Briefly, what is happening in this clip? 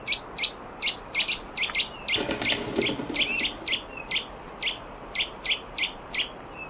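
Small songbirds calling.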